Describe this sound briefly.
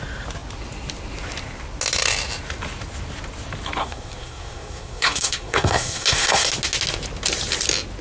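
Screwdriver backing out the power-supply screws on the back of a Dell OptiPlex 790 tower.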